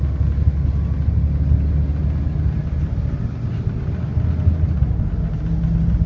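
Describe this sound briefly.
Volvo B7RLE bus's six-cylinder diesel and ZF automatic gearbox under way, heard from inside the passenger saloon.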